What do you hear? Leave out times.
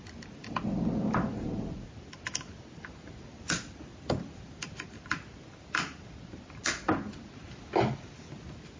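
Scattered sharp plastic clicks and taps from a small screwdriver and fingers working on the opened plastic body of a DJI Mavic Air drone.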